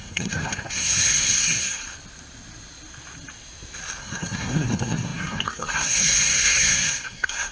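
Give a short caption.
Scuba diver breathing through a regulator underwater.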